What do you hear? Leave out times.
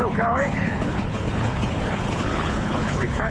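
2017 KTM 250 EXC two-stroke dirt bike engine running hard under load on a dirt and sand race track.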